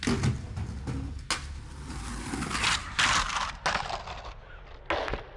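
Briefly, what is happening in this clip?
Skateboard on concrete.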